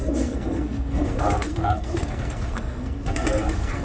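Domestic pigeons cooing softly over a steady low background rumble.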